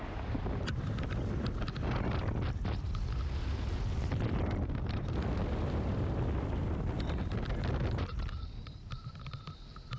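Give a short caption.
Wind rushing over a GoPro's microphone and an inflatable tube sliding fast down the plastic matting of a ski jump, with rattling knocks.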